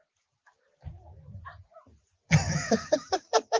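A man's voice through a microphone: a loud, breathy laugh about two seconds in, breaking into a quick run of short pulses.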